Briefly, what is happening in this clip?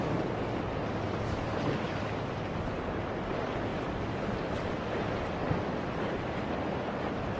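Waves breaking and churning.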